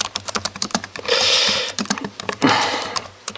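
Rapid, irregular light clicks, with two short hissing noises about one and two and a half seconds in.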